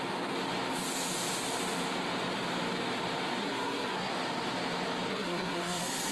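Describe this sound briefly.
São Paulo Metro Line 1 train standing at the platform with its doors open, its onboard equipment giving a steady hum.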